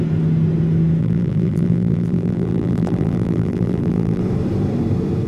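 Jet airliner's engines and airframe heard from inside the cabin while taxiing: a steady low rumble, with a hum that drops out about two seconds in.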